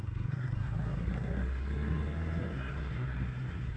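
Motorcycle engine running steadily at low revs, its note shifting as the throttle changes about a second in.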